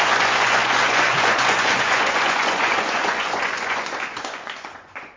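Audience applauding, a steady patter of clapping that fades out about a second before the end.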